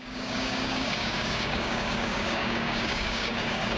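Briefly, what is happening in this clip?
Refuse truck running steadily while its Terberg hydraulic bin lift raises a four-wheeled commercial bin and tips it into the rear hopper.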